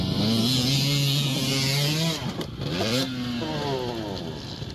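Off-road vehicle engine revving: the pitch climbs and holds steady for about two seconds, drops briefly, then revs up again and falls away.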